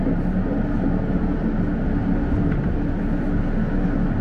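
R160 subway car's ride noise from inside as the train slows into a station: a steady wheel-on-rail rumble with a low hum from the propulsion system.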